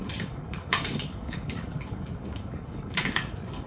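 A dog gnawing a rib bone: irregular crunches and clicks of teeth on bone, loudest about a second in and again just after three seconds.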